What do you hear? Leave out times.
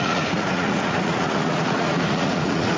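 BR Standard 2-6-4T steam tank locomotive and its train of coaches passing close by at speed, the wheels clattering over the rail joints.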